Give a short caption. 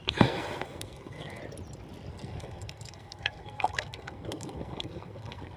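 Cooking oil poured from a plastic pouch into a steel kadai over a wood fire, a steady pour with scattered small crackles from the burning sticks.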